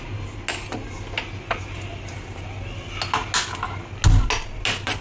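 Scattered clicks and light clatter of kitchen things being handled at a gas stove and steel pot, with one heavy thump about four seconds in.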